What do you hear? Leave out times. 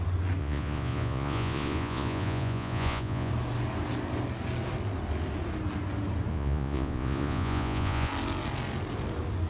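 Monster trucks' supercharged V8 engines revving hard in an arena, loud and continuous, the engine pitch rising and falling again and again.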